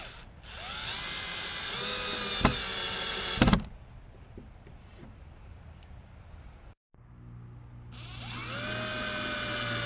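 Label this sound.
cordless drill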